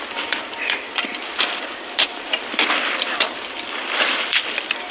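Dry firewood sticks snapping and knocking as they are broken and laid on a stone hearth: about eight sharp cracks at uneven intervals, the loudest about four and a half seconds in.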